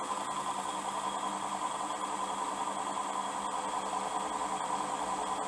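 Milling machine running with a twist drill cutting a 6.5 mm hole through steel clamped in the vise: a steady motor hum with a constant pitch under the noise of the cut. It gets a little quieter near the end.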